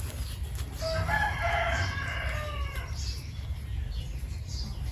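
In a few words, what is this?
rooster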